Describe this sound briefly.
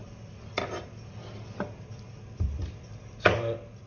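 Wooden chopping board and kitchen knife being put down and handled on a kitchen counter: about six separate sharp knocks and taps.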